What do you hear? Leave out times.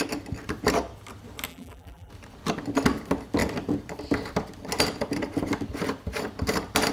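Irregular clicking and light tapping of a metal shower-drain tailpiece and its fitting being handled and threaded together by hand.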